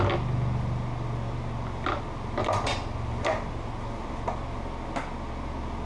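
Scissors snip the thread about a second in. Then come several sharp clicks and knocks, the loudest a little before the middle, as the stitched leather holster is pulled from the sewing machine and handled. A steady low hum runs underneath.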